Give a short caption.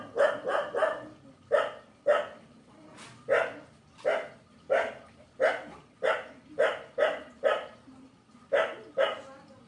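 Dog barking repeatedly.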